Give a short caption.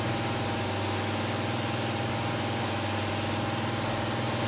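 Haas VF-3 CNC vertical mill cutting a pocket in an aluminium block with an end mill: a loud, steady machining drone of spindle and cut.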